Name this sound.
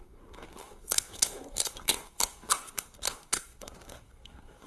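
food crunching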